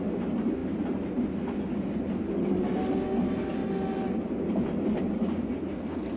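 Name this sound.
steam train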